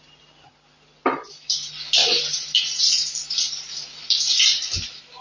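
Hot oil sizzling and crackling in uneven spurts from deep-fried bread cutlets, after a short knock about a second in. A dull thump comes near the end.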